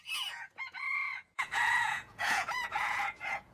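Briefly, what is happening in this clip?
Roosters crowing one after another.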